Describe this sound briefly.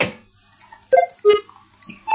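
A series of short, sharp clicks from the chess board software as pieces are moved, some with a brief ringing tone, ending in a quick run of three.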